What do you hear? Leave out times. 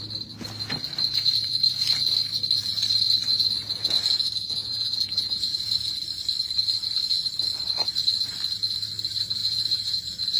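Crickets trilling in a steady, high night chorus.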